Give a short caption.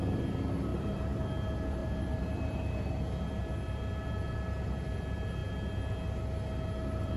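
Helicopter engine and rotor running, heard from inside the cabin: a steady, loud low rumble with several steady high tones over it.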